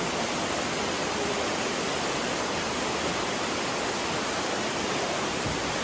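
The Aare, an alpine river, rushing through its narrow rock gorge: a steady, even rush of fast water.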